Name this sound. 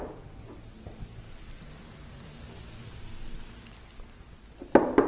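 griddle frying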